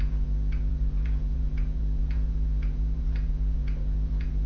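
Regular ticking clicks, about two a second, over a steady low electrical hum.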